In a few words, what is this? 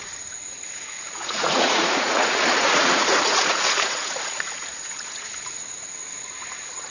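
water on hull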